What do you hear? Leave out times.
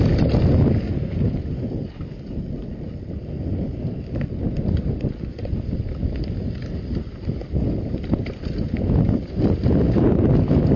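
Specialized Stumpjumper FSR full-suspension mountain bike descending a dry, bumpy dirt trail at speed: tyres rumbling and the bike rattling over washboard braking bumps, with wind on the microphone and now and then a sharp knock.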